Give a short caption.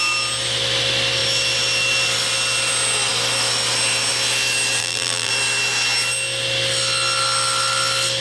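SawStop table saw running with its blade cutting 1/2-inch ABS plastic stock: a steady motor hum and blade whine with cutting noise.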